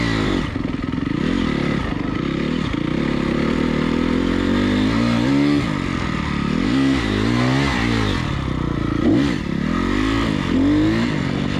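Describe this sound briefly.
Honda CRF250R dirt bike's four-stroke single-cylinder engine running under load while being ridden, its pitch rising and falling over and over as the throttle is opened and closed.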